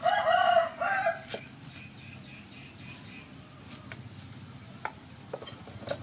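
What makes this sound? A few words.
rooster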